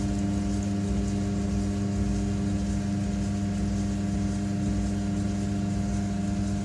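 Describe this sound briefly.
Electric pottery wheel running with a steady hum while wet hands press and squish clay being centred on the spinning wheel head.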